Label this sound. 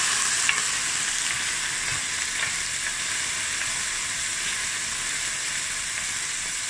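frying pan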